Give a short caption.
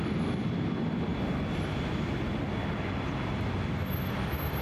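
Jet airliner engines at takeoff power during a departure climb-out, a steady loud rushing noise with a faint thin high tone running through it.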